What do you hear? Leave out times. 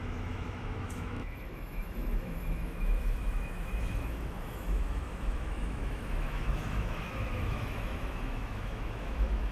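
Hong Kong double-decker tram heard from on board while running along its tracks: a steady low rumble with a faint motor hum.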